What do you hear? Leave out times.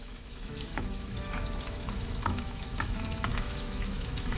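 Vinegar-marinated milkfish frying in a pan of hot oil, sizzling steadily with scattered pops and crackles, beside a pot of water at the boil.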